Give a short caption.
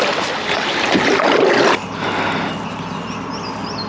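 Kayak paddle working the water.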